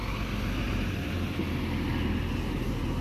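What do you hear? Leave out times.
Diesel engine of a Mercedes-Benz Unimog truck running steadily as it wades through floodwater, a low even rumble with a wash of water noise over it.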